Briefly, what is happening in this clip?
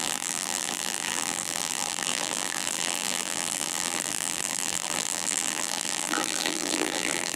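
Aquarium water siphoned through a thin tube, pouring in a steady stream into a plastic bucket as it fills. A steady low hum runs underneath.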